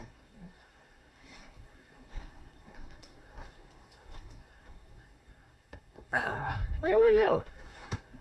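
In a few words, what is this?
water tap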